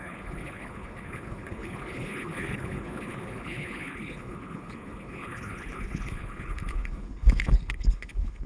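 Airflow rushing over the camera mic as a paraglider glides in low to land, a steady hiss. About seven seconds in it gives way to loud, irregular thumps and buffeting as the pilot touches down on the grass.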